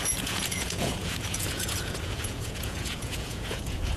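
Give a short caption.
Steel 220 body-grip trap and its chain clinking and rattling in gloved hands as a spring is squeezed by hand to set it: a run of faint, scattered metal clicks.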